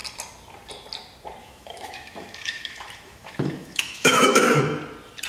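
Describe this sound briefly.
Mouth and swallowing sounds while drinking from a glass jar.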